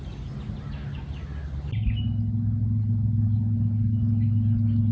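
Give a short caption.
Wild birds chirping over a faint low hum.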